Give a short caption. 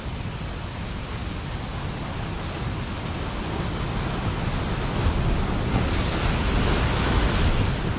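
Large ocean surf crashing against a lava-rock coastline.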